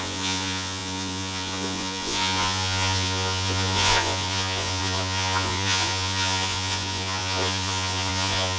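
Onions and green chilli paste sizzling in oil in a clay handi while a wooden spoon stirs and scrapes against the pot, with a steady low hum underneath; the mixture is being browned lightly for a curry masala.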